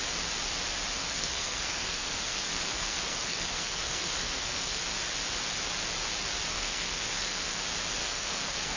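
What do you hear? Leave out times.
Steady hiss of a recording's noise floor, with a faint low hum and a few small clicks late on.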